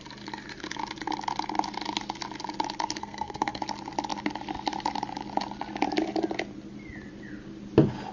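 Blended watermelon pulp poured from a plastic blender jar into a cloth juice bag, splashing for about six seconds until the pour stops. Near the end the blender jar is set down on the wooden table with two knocks.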